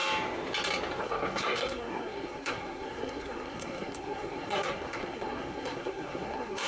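Scattered metal clinks and taps of steel washers, lock washers and nuts being fitted onto the bolts of a steel cement-mixer drum, over a steady background hiss, louder near the end.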